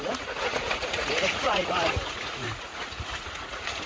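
Men's voices talking indistinctly over a rustling haze, with one sharp click just before the end.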